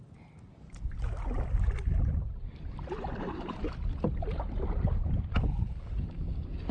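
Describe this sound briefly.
Kayak paddle strokes: a few dips of the blades into the water with splashing and dripping, while wind rumbles on the microphone.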